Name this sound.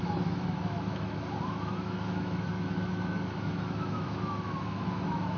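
siren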